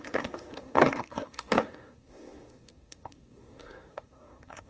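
Small screws and a screwdriver being handled at the plastic case of a Kenwood TH-D74 handheld radio as the case screws are put in: a cluster of light clicks and rustles in the first two seconds, loudest about a second in, then a few faint ticks.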